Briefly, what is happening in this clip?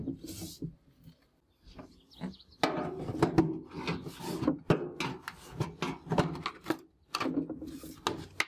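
Hands working the rubber door gasket loose from the front panel of a Whirlpool front-loading washing machine.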